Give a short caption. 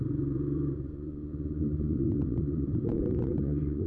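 TVS Apache RTR 160's single-cylinder four-stroke engine running as the motorcycle rides along, its note easing off and building again several times with the throttle, over steady road and wind noise.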